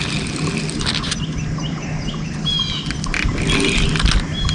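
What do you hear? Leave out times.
Spinning reel being cranked while fighting a hooked fish, with a short squeak repeating at an even pace, fleece sleeves rustling and handling noises now and then, and a low steady hum underneath.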